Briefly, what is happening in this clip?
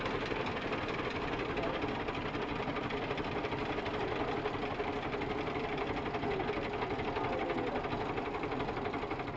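Narrow-gauge internal-combustion locomotive engine running steadily.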